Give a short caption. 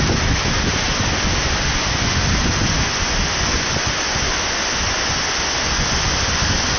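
Steady roar of a tall waterfall, an even rush of falling water, with a few brief low bumps of wind or handling on the phone microphone.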